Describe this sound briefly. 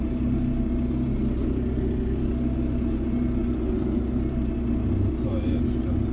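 John Deere 5070M tractor's engine running steadily at low revs, around 1100 rpm, heard from inside the cab while it pulls a sprayer at walking pace. The drone holds one even pitch with no change in speed.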